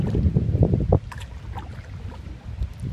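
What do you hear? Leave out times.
Wind buffeting the microphone and small waves lapping against a plastic Pelican kayak hull.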